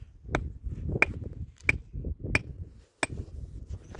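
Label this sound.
strikes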